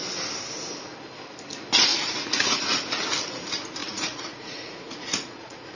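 Aluminium foil crinkling and rustling as it is handled, with light clicks of a metal spoon against a plate; the loudest crinkle comes about one and a half seconds in.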